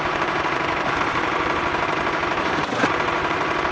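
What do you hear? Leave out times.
Small motor of a homemade miniature toy tractor running steadily.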